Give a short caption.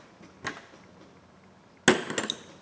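Phone parts and a small screwdriver being handled and set down on a work mat during an iPhone repair: a few light clicks.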